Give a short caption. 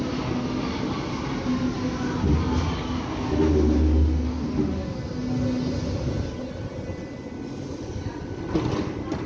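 Berlin U-Bahn train pulling into an underground station and braking, its motor whine sliding down in pitch as it slows over a steady hum.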